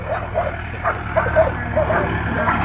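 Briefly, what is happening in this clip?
John Deere 310G backhoe loader's diesel engine running steadily as the machine drives slowly, with short high chirps or squeaks coming irregularly over the engine hum.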